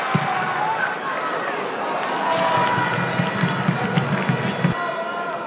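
Live pitch-side sound of a football match: players shouting and calling to one another, with a sharp thud of the ball being struck about half a second in.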